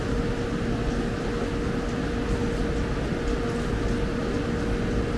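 Steady mechanical hum with a low rumble in a subway station, two level tones running over an even noise with a few faint ticks.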